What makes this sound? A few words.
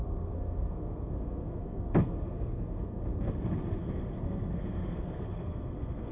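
skateboard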